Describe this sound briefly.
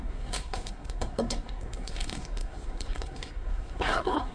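A small foil blind-bag wrapper crinkling and being torn open by hand, with scattered sharp crackles and clicks.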